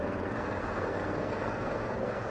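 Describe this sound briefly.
Honda Africa Twin CRF1000's parallel-twin engine running under way on a dirt track, its pitch rising and falling several times as the throttle opens and closes, over a steady rushing noise.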